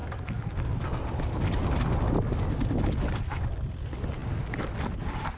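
Wind buffeting the microphone during a fast downhill ride, a steady low rumble with scattered clicks and rattles throughout.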